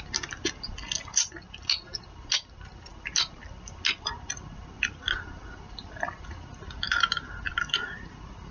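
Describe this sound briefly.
A person chewing a sticky, chewy candy close to the microphone: a string of short wet clicks and smacks, irregular, with a few brief pauses.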